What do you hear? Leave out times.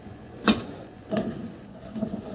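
A few soft knocks and one sharp click as raw potato chips go into a wire fryer basket sitting in fat that has only just been switched on and is not yet hot enough to bubble or sizzle.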